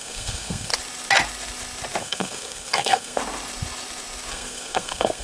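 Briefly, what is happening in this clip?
Irregular light taps, knocks and clatter as a child handles food and a paper plate on a wooden table, close to the microphone.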